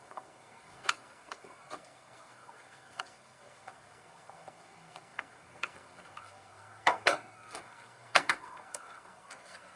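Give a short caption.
Scattered plastic clicks and knocks of an engine wiring connector and its clip being worked loose by hand.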